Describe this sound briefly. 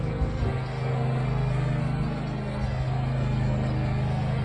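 A steady engine drone with a low hum whose pitch drifts slightly up and down, running throughout.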